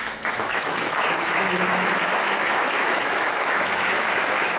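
Audience applauding. The clapping builds up within the first half second, then holds steady.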